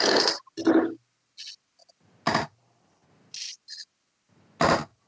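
Steel-tip darts thudding into a Winmau Blade 5 bristle dartboard: two sharp impacts about two and a half seconds apart, with fainter short knocks between. A louder burst of noise comes at the start.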